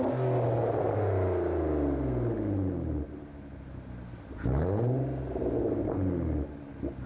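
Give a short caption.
Nissan Altima 3.5 coupe's 3.5-litre V6 through an aftermarket NISMO exhaust, free-revved while standing: a string of rev blips that climb and fall back.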